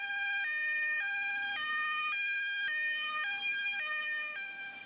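German fire service truck's two-tone siren (Martinshorn) sounding as the truck drives past with blue lights on, alternating steadily between a higher and a lower note about every half second, growing fainter near the end.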